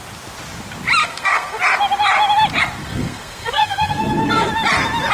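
A dog whining in two long, high-pitched held cries, with a few short yelps just before the first.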